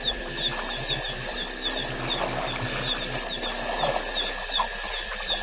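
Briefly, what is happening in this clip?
Night-time bush chorus of calling insects.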